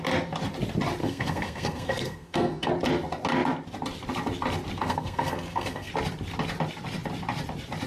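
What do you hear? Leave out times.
Hand screwdriver undoing the CPU cooler heatsink's retaining screws in a desktop PC's sheet-steel case: irregular metallic clicks, taps and scrapes as the tip works the screws and metal parts knock together.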